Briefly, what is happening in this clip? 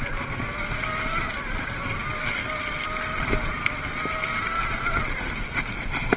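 Electric mountain bike running fast down a dirt singletrack, heard faintly.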